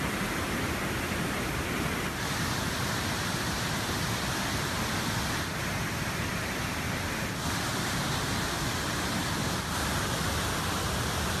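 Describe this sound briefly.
Athabasca Falls, a powerful 80-foot waterfall, with its mass of churning water making a loud, steady rush. The sound shifts abruptly in loudness and tone several times.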